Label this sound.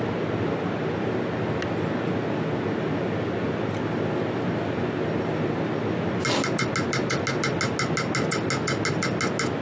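spoon in jar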